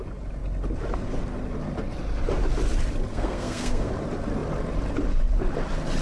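Open fishing boat under way: its outboard motor runs steadily while water splashes and slaps against the hull, with wind buffeting the microphone.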